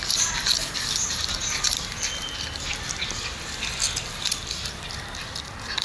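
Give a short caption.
A cat chewing grilled meat off a wooden skewer: faint, scattered clicks and crunches of its teeth.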